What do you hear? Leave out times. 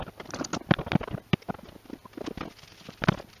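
Steel F-style bar clamps being fitted and tightened on a glued-up wood blank: a rapid, irregular run of clicks and knocks as the clamps' metal jaws and bars meet the wood and the workbench.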